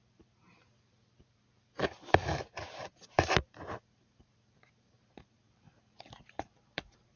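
Play-Doh being squeezed and handled by fingers close to the microphone. A cluster of crackly scrapes comes about two seconds in, then scattered light clicks and taps.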